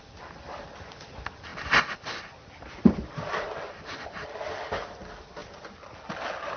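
Cardboard cereal boxes being handled and pushed onto a pantry shelf: rustling and scraping with scattered light knocks, the sharpest about three seconds in.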